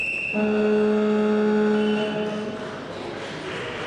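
A referee's whistle gives a short, high blast just after the start, signalling the bout to begin. It is followed by a steady, lower pitched held tone for about two seconds.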